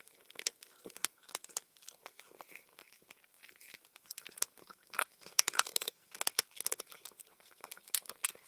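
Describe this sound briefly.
A cat crunching and chewing dry kibble, with many small sharp crunches in quick, irregular succession.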